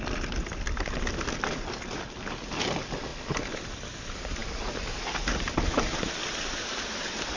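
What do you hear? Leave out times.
E-mountain bike riding down a rough trail: tyres rolling over dirt and stones, with many small clicks and knocks of the bike rattling over the bumps.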